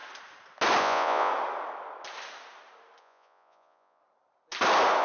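Two shots from a large-calibre revolver, about half a second in and near the end, each followed by a long ringing reverberation from the enclosed range. A fainter sharp crack comes between them.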